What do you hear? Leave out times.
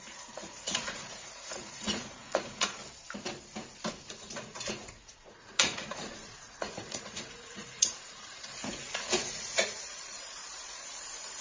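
Chicken pieces with tomato and spices sizzling in a stainless steel pot, with a wooden spoon knocking and scraping against the pot as they are stirred and turned.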